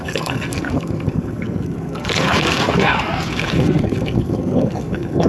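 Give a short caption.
Large conger eel thrashing at the surface beside a small boat while held by the trace, churning the water in repeated surges of splashing, with water sloshing against the hull between them.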